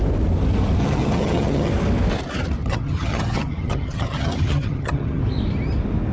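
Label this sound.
wind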